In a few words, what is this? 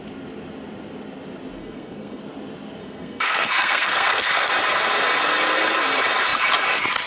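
machine noise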